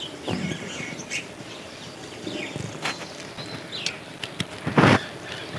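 Rabbits feeding on fresh green fodder in a wire cage: soft rustles and small clicks, with faint bird chirps. About four and a half seconds in comes a short, loud rustling thump, the loudest sound here.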